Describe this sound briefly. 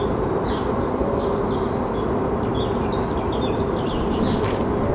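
Outdoor park ambience: small birds chirping now and then over a steady low background noise.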